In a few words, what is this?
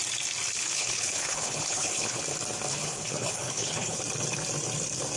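water tap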